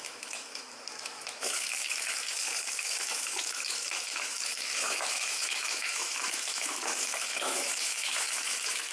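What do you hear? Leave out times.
Chopped carrot, onion and garlic sizzling and crackling as they stir-fry in hot meat fat in a pot, stirred with a spatula.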